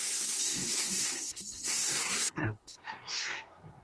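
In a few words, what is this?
hiss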